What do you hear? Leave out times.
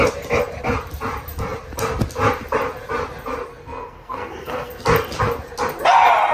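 A dog barking and whimpering, with rapid clicking throughout.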